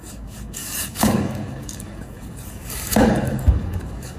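Chinese cleaver chopping down the side of a peeled spring bamboo shoot onto a wooden cutting board, shaving off the bud nodes. There are two sharp chops, about a second in and about three seconds in, each with a brief ring.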